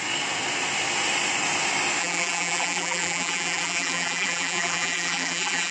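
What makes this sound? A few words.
drill press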